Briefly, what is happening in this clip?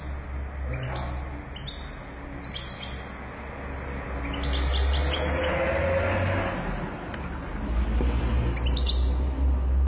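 European goldfinch calling in its cage.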